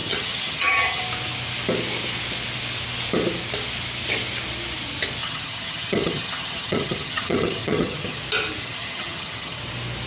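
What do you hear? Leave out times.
Rice and vegetables frying with a steady sizzle in a metal pan while a metal spoon stirs and turns them, knocking and scraping against the pan in irregular clusters of clanks.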